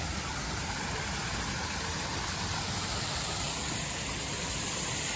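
Steady rushing noise of surf and wind.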